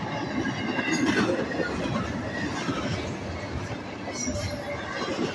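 Double-stack intermodal freight cars rolling past, steel wheels running and clattering on the rails in a steady, continuous noise, with a few sharper clanks about one and four seconds in.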